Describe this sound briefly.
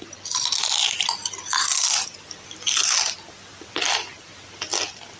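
Crunchy potato chips being bitten into.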